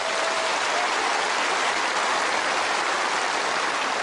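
Large stadium crowd applauding: a dense, steady clatter of clapping that swells in at the start and eases off a little near the end.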